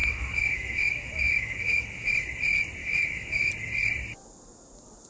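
Cricket-like chirping: a high pulsing chirp repeating about two and a half times a second, which cuts off abruptly about four seconds in.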